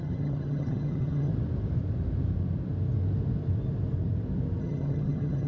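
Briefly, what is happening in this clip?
Nissan March hatchback driving, heard from inside the cabin: a steady low rumble of engine and tyre noise.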